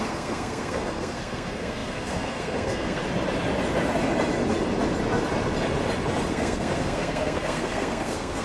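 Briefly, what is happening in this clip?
Freight train cars rolling past.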